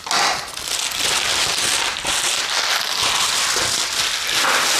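Plastic packaging crinkling and rustling continuously as a pair of cut-resistant gloves is handled and pulled out of its bag.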